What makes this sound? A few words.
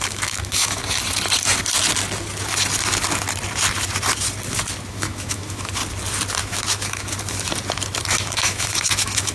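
paper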